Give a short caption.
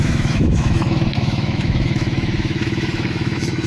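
A small engine running steadily, its low pulsing note unchanged throughout.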